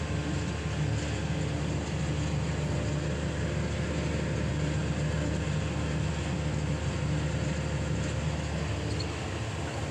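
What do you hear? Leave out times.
John Deere 7820 tractor's six-cylinder diesel engine running steadily under load, heard from inside the cab, as it pulls a Dalbo Powerroll 1230 roller over stubble. It makes an unbroken low drone with a constant rumble over it.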